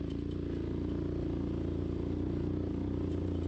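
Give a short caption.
A vehicle's engine running steadily under load as it climbs a rough, bumpy road.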